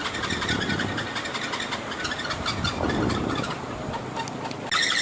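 Wooden kolecer wind propeller spinning on its bamboo pole, its hub giving a fast clattering rattle (the 'gebrug') while wind gusts rumble. Near the end a loud, steady high whine (the 'ngereng') sets in abruptly.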